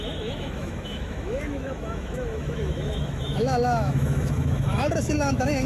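Roadside traffic under men's talk. From about halfway in, a bus engine's low steady hum grows louder as the bus comes close.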